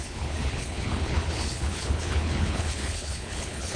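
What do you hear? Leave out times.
Covered hopper cars of a grain train rolling past close by: steady noise of steel wheels on the rails, with repeated clicks as the wheels pass over the track.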